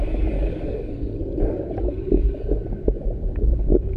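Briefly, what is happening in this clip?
Water gurgling around a camera held underwater.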